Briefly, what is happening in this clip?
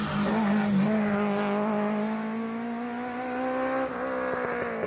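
A rally car's engine running hard through its gears on the special stage, the pitch climbing and dropping with each shift.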